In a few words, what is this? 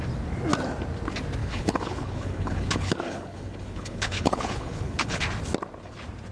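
tennis ball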